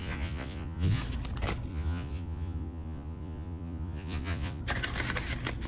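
Paper banknotes rustling and clicking as they are handled and counted out one by one, with a soft tap a little under a second in.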